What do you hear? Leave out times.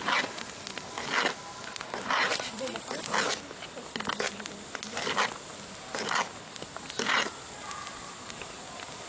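A metal ladle knocking and scraping against a cast-iron pot as it stirs thick boiling porridge.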